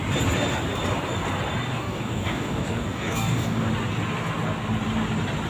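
Steady low rumble of street traffic and running engines, with no single event standing out.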